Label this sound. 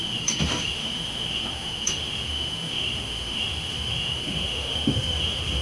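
light switch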